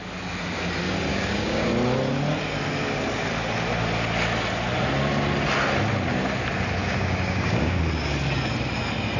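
Competition car engines revving hard and easing off again and again as the cars accelerate and brake through a slalom course; the exhaust note rises and falls in pitch throughout.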